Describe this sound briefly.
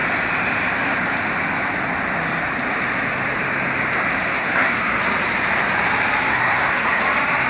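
Low hum of distant diesel locomotive engines under a steady hiss, as a lash-up of 48 class locomotives approaches with an empty coal train.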